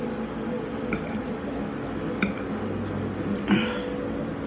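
Close-up sounds of a person eating: quiet wet chewing and mouth noises with a few short sharp clicks and smacks, over a faint steady hum.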